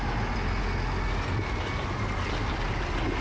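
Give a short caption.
Massey Ferguson tractor pulling a Herron silage trailer drives past.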